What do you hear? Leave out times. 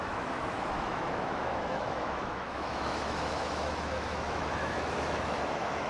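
Steady road traffic noise from a motorway, cars passing one after another.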